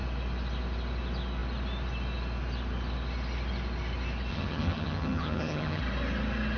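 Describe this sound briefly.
Outdoor ambience: a steady low rumble.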